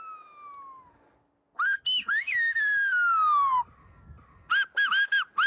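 Silbo Gomero, the whistled language, whistled loudly through the fingers. A long falling whistle fades out, then after a short pause comes a phrase that rises and dips before sliding down in a long glide. Near the end comes a run of quick, short whistled notes.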